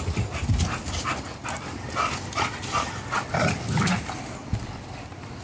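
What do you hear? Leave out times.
Pit bull puppies play-fighting: irregular scuffles and thumps mixed with short dog sounds.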